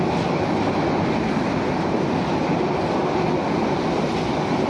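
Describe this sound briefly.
A Bangladesh Railway GT38AC diesel-electric locomotive runs by close at hand.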